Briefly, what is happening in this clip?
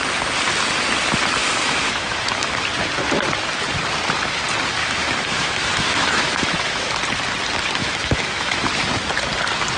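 Steady rain falling: an even hiss of drops, dotted with many small ticks and a few louder taps.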